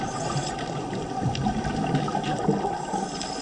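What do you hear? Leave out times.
Scuba regulator heard underwater.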